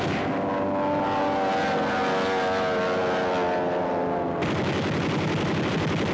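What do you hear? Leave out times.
World War II piston-engined fighter aircraft in flight, their engines droning loudly with the pitch sliding up and down as they manoeuvre.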